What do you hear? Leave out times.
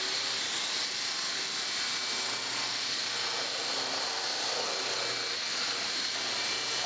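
Electric hand blender running steadily in a tub of milk-based ice cream mix.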